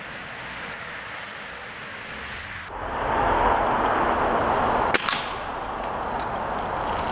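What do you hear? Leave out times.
A single shot from a Stoeger S4000-E .22 break-barrel pellet rifle, which has a noise suppressor built into its barrel.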